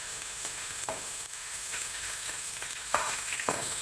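Marinated fish steaks shallow-frying in oil in an iron pan: a steady sizzle, with a few sharper crackles now and then.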